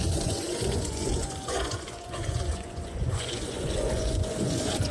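Running water splashing and spraying onto a car's bodywork as the car is wetted down before washing.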